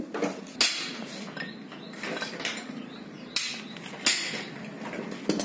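Metal clinks and knocks of steel spanners and engine parts being handled and set down around a stripped engine block: a string of sharp separate strikes, the loudest about half a second in and twice more past the middle.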